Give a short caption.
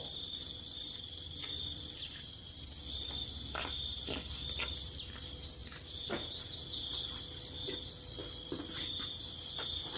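Steady, high-pitched chorus of crickets and other insects, with scattered faint clicks and knocks.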